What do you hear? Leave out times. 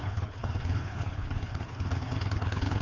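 Motorcycle engine running as the bike is ridden.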